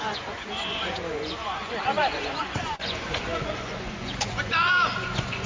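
Children and adults calling and shouting on a youth football pitch, loudest in a high shout about four and a half seconds in, with a few sharp knocks of the ball being kicked.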